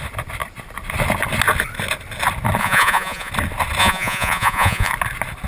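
River water splashing and sloshing close to the microphone as the camera dips at the surface, with two sharp knocks, one about one and a half seconds in and one about four and a half seconds in.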